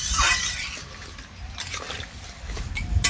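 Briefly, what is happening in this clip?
Fish heads and potatoes sizzling in spiced oil in a metal kadai, with a few clicks of a metal spatula against the pan.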